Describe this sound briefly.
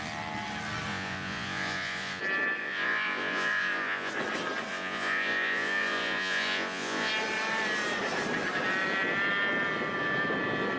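Several 6x6 amphibious ATVs racing on a dirt track, their small engines revving up and down, the pitch rising and falling as they go round.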